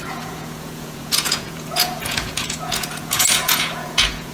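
Loose plastic LEGO pieces clicking and rattling against each other and the wooden tabletop as they are picked through by hand. The clicks come in a few short clusters, the loudest about three and a half seconds in, over a faint steady hum.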